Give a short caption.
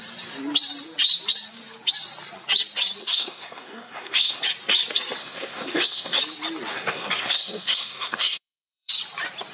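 Baby macaque crying in distress after being pushed away by its mother: a rapid string of short, shrill squeals.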